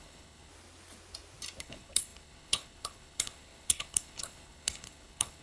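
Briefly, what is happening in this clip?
Hex key working the screws of a machine-gun handguard as they are tightened.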